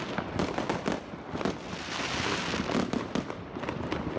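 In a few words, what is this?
fireworks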